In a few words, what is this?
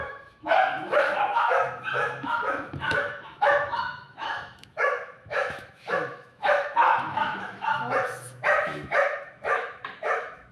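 dog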